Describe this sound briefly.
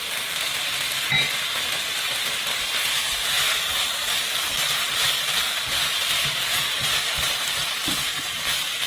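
Sliced zucchini and sweet peppers frying in oil in a pan.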